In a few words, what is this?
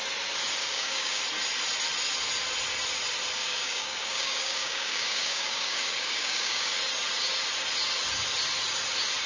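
angle grinder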